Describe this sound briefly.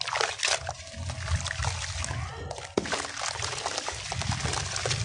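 Wet sand lumps being squeezed and crumbled by hand in a tub of water: irregular sloshing and splashing as pieces break off and drop back into the water.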